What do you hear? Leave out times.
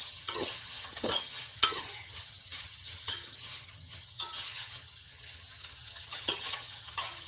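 Metal spoon stirring a stew of okra and fish in an aluminium pot, with irregular clinks and scrapes against the pot over a steady sizzling hiss of the food cooking.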